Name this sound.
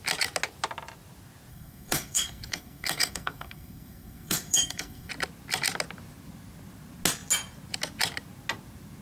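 rifle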